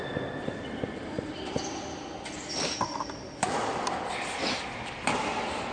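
Badminton rally: several sharp hits of rackets striking the shuttlecock.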